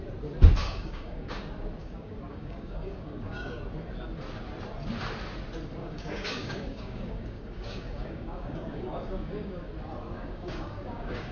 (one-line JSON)
{"title": "cologne, wallrafplatz, restaurant campi", "date": "2008-07-08 16:18:00", "description": "miitagsbetrieb in der gastronomie, kafeemaschine und kleines tassenkonzert\nsoundmap nrw: social ambiences/ listen to the people - in & outdoor nearfield recordings, listen to the people", "latitude": "50.94", "longitude": "6.96", "altitude": "63", "timezone": "Europe/Berlin"}